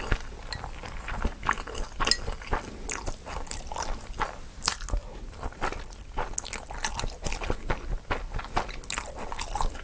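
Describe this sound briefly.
Close-miked eating sounds: a person chewing mouthfuls of Chapagetti black-bean-sauce instant noodles, with many small, irregular wet mouth clicks and the odd tap and scrape of wooden chopsticks on the ceramic spoon and plate.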